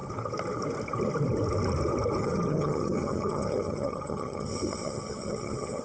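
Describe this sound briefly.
Scuba regulator breathing underwater.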